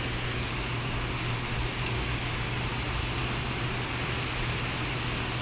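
Steady heavy rain falling on leafy trees, an even hiss with a low steady hum underneath.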